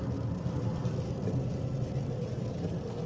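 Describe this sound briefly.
A car in motion, with a steady low rumble of road and engine noise.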